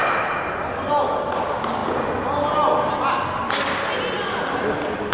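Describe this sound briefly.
Ice stocks clacking into each other on the ice.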